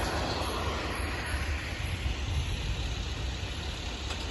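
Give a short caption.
A freight train's cars rolling away, their wheel-on-rail rumble fading.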